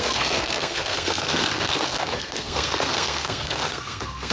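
Inflated 260 latex twisting balloons rubbing and crinkling against each other as one is twisted and wrapped into a pinch twist, in irregular short strokes, with a brief squeak near the end.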